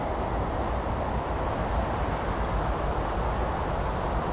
陽沙路, Jinsha Township - Forest and Wind
Forest and Wind, Chicken sounds
Zoom H2n MS+XY